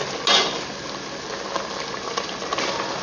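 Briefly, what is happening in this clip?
Thick beef stew bubbling and popping steadily as it simmers in a metal pot.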